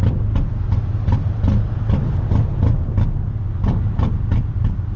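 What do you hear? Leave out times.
A car engine running with a steady low rumble.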